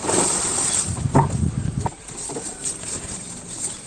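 Cut green fodder rustling as it is tipped out of a plastic can into a plastic drum feeder, with one sharp knock about one and a half seconds in; fainter rustling follows.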